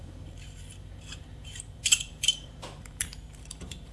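Light clicks and taps of small metal airbrush parts and a pair of pliers being handled, the sharpest clicks coming about two to three seconds in.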